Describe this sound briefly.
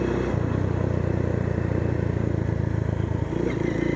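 Motorcycle engine running steadily while being ridden, its note shifting in pitch a few times as the speed changes.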